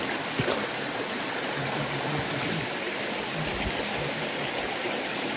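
Steady rushing of a nearby creek, with a couple of faint snaps, probably from brush underfoot.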